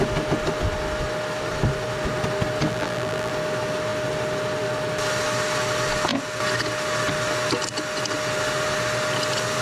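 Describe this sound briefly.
A steady mechanical hum holding one constant mid-pitched tone.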